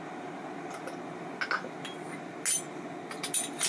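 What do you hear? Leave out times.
Small metal parts and tools being handled on a workbench: irregular light metallic clicks and clinks, a few ringing briefly, over a steady low hum.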